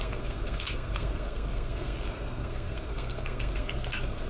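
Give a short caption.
Domestic cat licking a lickable squeeze-tube treat: scattered small wet clicks of its tongue, over a low steady hum.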